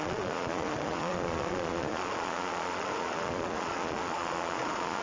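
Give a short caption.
Suzuki motocross bike engine revving up and down repeatedly as it is ridden hard around a dirt track, very loud on the helmet-mounted microphone, with rushing wind noise underneath.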